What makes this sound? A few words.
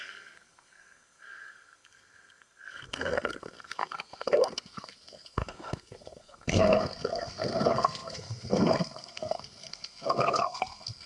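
water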